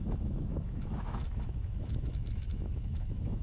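Wind rushing over the microphone of a camera on a mountain bike riding down a dirt trail, a steady loud rumble, with scattered small rattles and clicks from the bike jolting over the bumpy ground.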